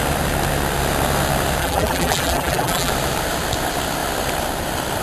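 A steady low engine hum over a constant rush of wind and surf noise. The hum stops a little over halfway through.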